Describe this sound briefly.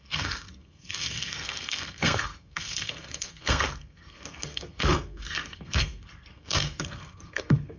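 Slime being squeezed, pressed and poked by hand, giving dense runs of quick sticky pops and crackles in uneven bursts.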